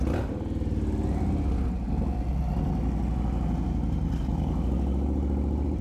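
Yamaha Road Star Warrior 1700's air-cooled V-twin running at low revs as the motorcycle pulls away slowly.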